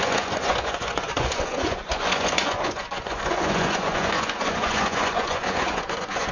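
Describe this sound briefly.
Latex 260 modelling balloons being twisted and rubbed by hand: a dense, continuous crackling and squeaking of rubber on rubber and skin.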